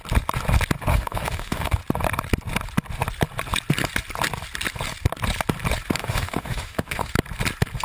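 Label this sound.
water splashing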